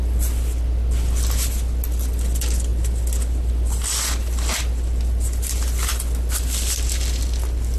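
Soft rustling, scraping and small clicks as a zip-around key case is handled and its zipper run open, louder for a moment about four seconds in.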